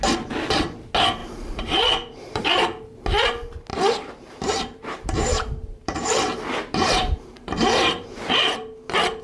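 Hand file rasping across the end of a steel shank, about two strokes a second, chamfering the end before it is threaded for a nut. A faint ring hangs under some of the strokes.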